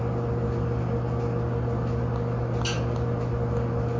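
Steady low hum of an electrical workbench room tone, with one brief faint tick about three seconds in.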